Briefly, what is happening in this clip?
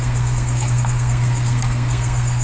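Steady background noise.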